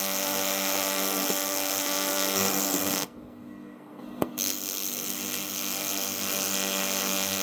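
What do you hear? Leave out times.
AC TIG welding arc from an R-Tech TIG261 inverter welder, buzzing steadily as it welds a cast-aluminium oil sump.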